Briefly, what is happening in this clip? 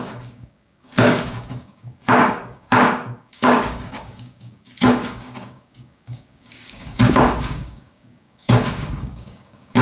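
Kitchen knife slicing fresh red chili peppers on a plastic cutting board.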